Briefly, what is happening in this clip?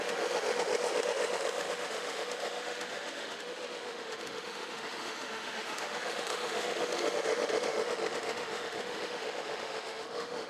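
Lionel LionChief Plus Canadian Pacific 4-6-2 O gauge steam locomotive running at speed on three-rail track: rapid, even steam chuffing from its onboard sound system over the noise of its wheels and motor. It swells and fades as the train comes near and goes away.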